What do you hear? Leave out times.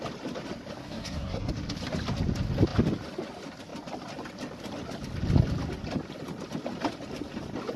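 Wind and sea noise aboard a small open fibreglass boat.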